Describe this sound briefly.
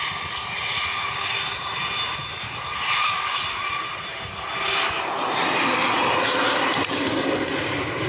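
Twin Williams FJ44 turbofans of a Cessna Citation CJ2+ business jet running on the ground.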